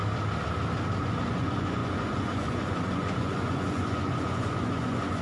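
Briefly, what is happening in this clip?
A coach bus's diesel engine idling steadily with its rear engine hatch open, an even rumble under a steady high whine.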